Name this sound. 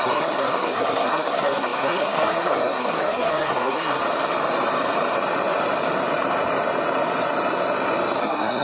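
brazing torch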